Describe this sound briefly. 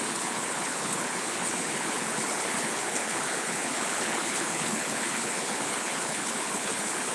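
Heavy downpour mixed with hail falling on corrugated roofing, a steady dense hiss of rain with a few sharper single hits scattered through it.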